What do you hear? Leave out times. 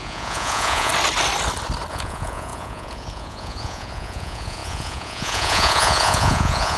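Tamiya Super Avante 4WD RC buggy with a brushed electric motor, re-geared to a higher ratio, running and power-sliding on loose dirt. Its motor whine and the hiss of tyres spraying gravel swell and fade as it makes several passes.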